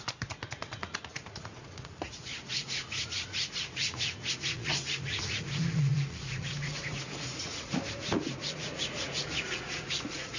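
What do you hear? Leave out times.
A barber's hands massaging a man's back through his shirt.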